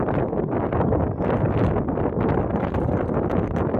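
Wind buffeting the phone's microphone, a loud rough rumble with irregular gusty bumps throughout.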